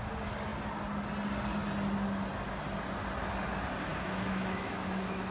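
A motor vehicle's engine running with a steady low hum over road noise, swelling slightly in the middle and fading a little near the end.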